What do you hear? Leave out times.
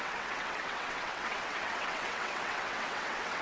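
Concert-hall audience applauding steadily.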